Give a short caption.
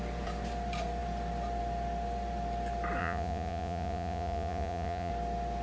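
A steady hum from a running appliance, with a few faint light clicks.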